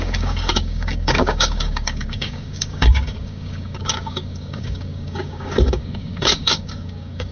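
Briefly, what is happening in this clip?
Irregular knocks and clinks of objects being handled, about half a dozen sharp ones.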